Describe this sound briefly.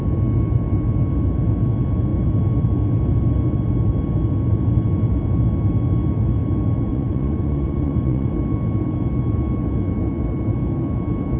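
Airbus A320neo's CFM LEAP turbofan engines heard from inside the cabin while climbing after takeoff: a steady, loud low rumble with a constant high whine above it.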